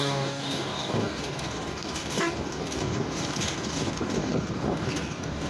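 Bus travelling along a road, its engine and road noise steady through the window seat. A vehicle horn toots briefly at the start, and another short, sharper sound comes about two seconds in.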